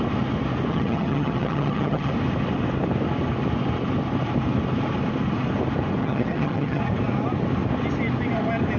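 Steady engine and tyre noise heard from inside a moving vehicle's cabin as it drives along a concrete road.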